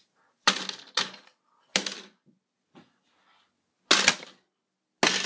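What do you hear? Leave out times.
A phone being slammed repeatedly against plastic Lego bricks.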